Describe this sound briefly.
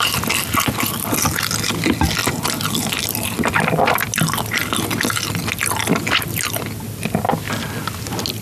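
Close-miked chewing of colored pull-apart string cheese, full of wet mouth clicks and smacks.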